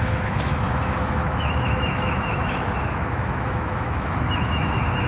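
Steady, unbroken high-pitched insect trill, with a short run of quick repeated chirping notes about one and a half seconds in and again near the end, over a low background rumble.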